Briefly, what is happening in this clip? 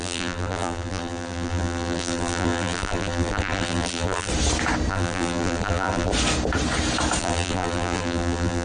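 Scattered knocks and clatters of cooking things being handled at an electric stove, such as a plastic oil jug, bottles and a small saucepan, over a steady low hum.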